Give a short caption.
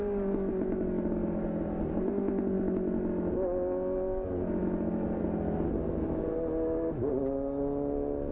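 Kawasaki Z900's inline-four engine through a full-system Arrow exhaust, heard from on the bike while riding.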